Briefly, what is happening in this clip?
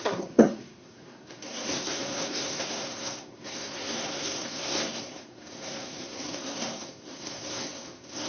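Clear plastic wrapping crinkling and rustling in patches as it is pulled off a subwoofer.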